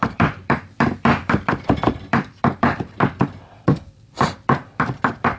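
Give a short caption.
Large kitchen knife chopping food on a cutting board.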